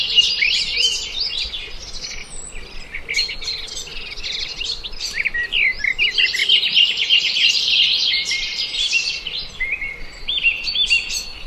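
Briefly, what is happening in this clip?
A chorus of songbirds, many birds chirping and trilling at once without a break, high-pitched.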